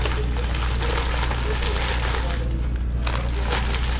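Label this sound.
pack wrapper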